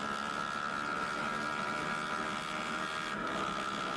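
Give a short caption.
Suzuki Satria FU motorcycle engine running under way at road speed.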